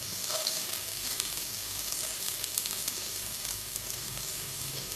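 Sliced shallots dropped into hot oil in a granite-coated wok, sizzling and crackling steadily as they start to sauté. The sizzle starts suddenly as they go in, with a spatula scraping them off a cutting board.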